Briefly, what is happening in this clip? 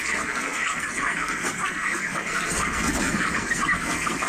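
A flock of young broiler chickens calling, a dense, steady chatter of many overlapping short calls.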